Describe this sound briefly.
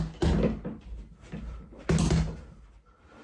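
Bare fists punching a 70 lb Venum Classic heavy bag.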